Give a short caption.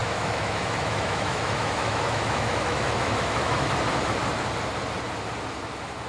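Soviet-built TU7 narrow-gauge diesel locomotive running light at low speed with its diesel engine running steadily.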